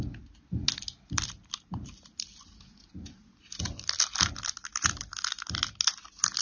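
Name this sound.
plastic wrap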